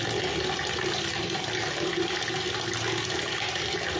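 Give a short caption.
Tap water pouring in a steady stream into a plastic bucket partly full of water, splashing into the churning surface.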